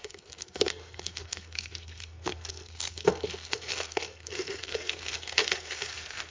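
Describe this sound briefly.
Clear plastic wrapper crinkling and tearing as a new oil filter is unwrapped by hand.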